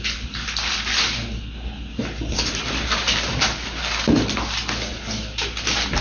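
Thin Bible pages being leafed through, soft intermittent paper rustling, with a single thump about four seconds in.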